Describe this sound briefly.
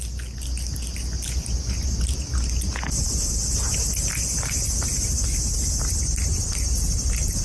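Cats licking and chewing soft mango: faint, quick wet clicks and smacks from their mouths.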